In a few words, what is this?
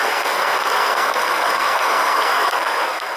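rain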